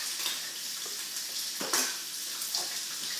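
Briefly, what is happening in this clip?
Graphite pencil scratching on a sketchpad page: a run of short scratchy drawing strokes over a steady light hiss.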